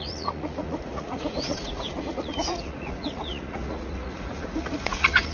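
A flock of chickens clucking continuously as they are let out of their pen, with high, short, falling chirps over the clucking and a few sharp clicks about four and a half seconds in.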